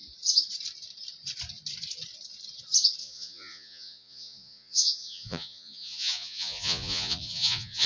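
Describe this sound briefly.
Pet budgerigars chattering, a dense run of quick, high chirps from several birds.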